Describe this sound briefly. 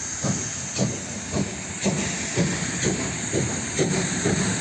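ČSD class 555.0 steam locomotive pulling away.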